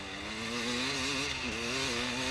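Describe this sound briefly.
2014 KTM 250 XC-W two-stroke dirt bike engine under hard throttle, its pitch rising and falling as the rider accelerates and shifts.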